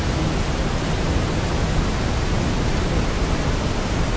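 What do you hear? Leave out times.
Steady white noise: an even, unchanging hiss across the whole range, with no tones or events in it.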